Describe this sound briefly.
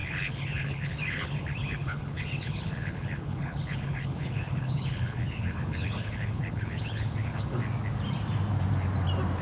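Birds calling: many short, overlapping calls over a steady low hum.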